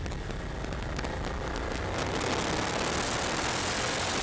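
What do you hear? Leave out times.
Moto Morini motorcycle engine running steadily under way, mixed with wind rushing over the camera microphone.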